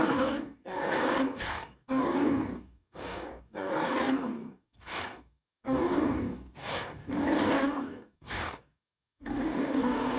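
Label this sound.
bull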